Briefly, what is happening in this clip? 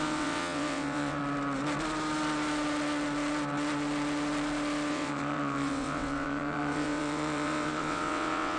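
Kawasaki 636 sportbike's inline-four engine pulling hard at high revs on track, with wind rush over the bike-mounted camera.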